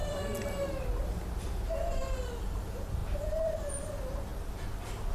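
Three drawn-out, wavering high-pitched calls in the background, the first the longest, over a steady low hum.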